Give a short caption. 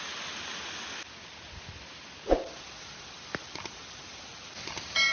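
Steady rushing of a waterfall that jumps up and down in level at the edits, with a quick run of short clicks early and a few sharp knocks later.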